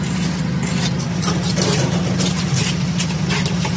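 Light scrapes and taps of hand tools working moulding sand around a brake-drum pattern, over a steady low machine hum.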